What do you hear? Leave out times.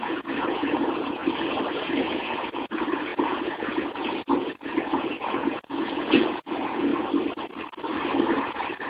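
A vehicle engine running steadily, with its sound broken up by frequent brief dropouts.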